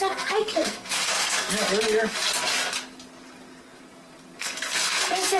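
A plastic bag of shredded cheese crinkling and rustling in hand as the cheese is sprinkled onto a pie, in two spells with a quieter stretch of about a second and a half between them. A steady low hum runs underneath.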